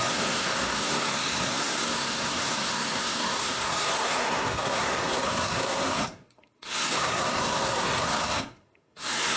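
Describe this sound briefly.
DeWalt Atomic DCS369 20V brushless compact reciprocating saw cutting through a wooden 2x4 with its stock DeWalt blade, running steadily under load.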